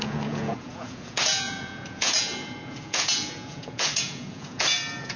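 A string of five handgun shots fired a little under a second apart during a timed practical shooting stage, then a fainter sharp crack just after. Several shots have a short ring after them.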